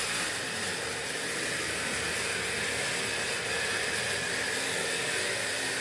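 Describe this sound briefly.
Steady whirring of a model train's small electric motor and gearing with a hiss of running gear, heard up close.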